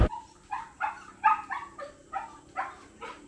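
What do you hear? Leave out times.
Dog barking and yelping.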